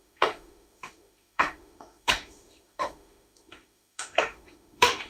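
Spoon knocking against the side of a glass mixing bowl while stirring cooked egg noodles through a thick creamy sauce: about eight soft, separate knocks, roughly one every two-thirds of a second.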